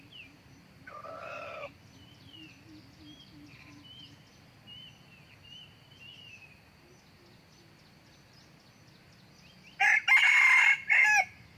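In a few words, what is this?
rooster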